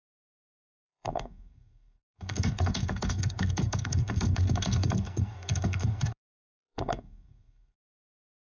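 Computer keyboard typing, a quick run of key clicks lasting about four seconds, with a single sharp click shortly before it and another shortly after.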